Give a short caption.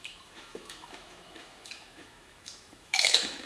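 Close-up mouth sounds of someone eating pani puri: soft chewing and small clicks.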